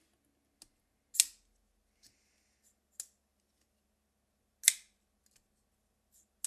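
Titanium framelock folding knife (Hoback OneSam) being flipped open and shut: a handful of sharp metallic snaps and clicks as the blade swings out and locks, the loudest about one and a half and five seconds in, with lighter clicks and a faint scrape between.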